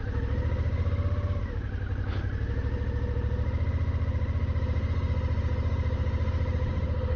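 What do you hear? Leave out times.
Adventure motorcycle engine running at low revs as the bike creeps forward.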